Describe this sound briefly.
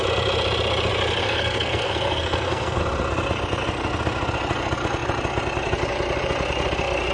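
Freshly rebuilt Suzuki DS80's small two-stroke single idling through a Polini exhaust, running steadily.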